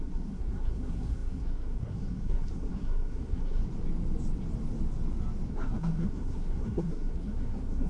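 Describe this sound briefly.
Steady low rumble of a city bus's engine and running gear, heard from inside the bus while it drives.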